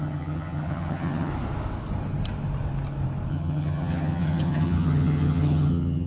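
A car passing on the road, its noise swelling and fading, with a low steady hum that comes in about halfway and grows louder.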